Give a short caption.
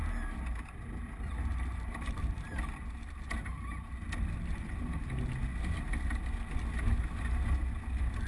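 Land Rover Defender driving slowly over a rutted dirt track, heard from inside the cab.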